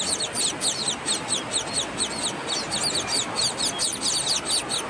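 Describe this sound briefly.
Scaly-breasted munia nestlings begging to be fed.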